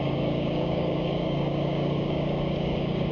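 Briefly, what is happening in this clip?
International Harvester Scout II's engine running hard at track speed, heard from the front of the truck.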